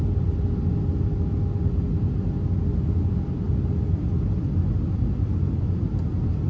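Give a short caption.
Steady cabin noise of an Airbus A319 on approach: a loud, low rumble of airflow and engines.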